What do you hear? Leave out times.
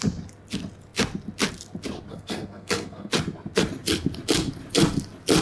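Chef's knife chopping scallion greens on a wooden cutting board. Two separate knocks come first.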